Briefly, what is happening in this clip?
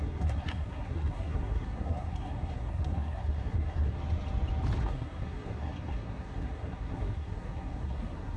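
Inside a moving coach bus: steady low rumble of the engine and road noise, with a faint whine that comes and goes and a few brief knocks from bumps.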